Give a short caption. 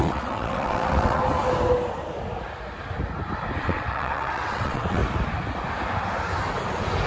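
Highway traffic with semi-trucks and cars going by one after another: the diesel engine rumble and tyre noise swell and fade as each vehicle passes.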